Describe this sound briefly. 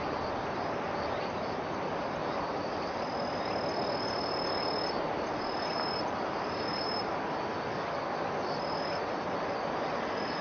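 Steady outdoor background noise with a continuous high insect drone.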